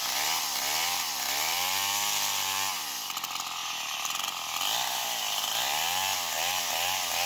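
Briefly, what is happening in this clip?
Stihl chainsaw cutting into a felled log, its engine revving up and down again and again between long steady stretches at high speed.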